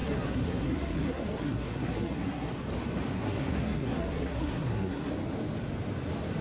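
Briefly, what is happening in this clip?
Steel wheels of autorack freight cars rumbling and clacking steadily over the rails as the train rolls past.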